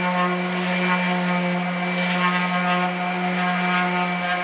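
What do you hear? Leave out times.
Electric orbital sander starting up.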